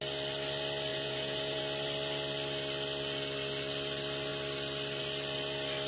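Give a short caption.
Small four-stroke petrol engine of a power sprayer running steadily at constant speed, driving the piston pump.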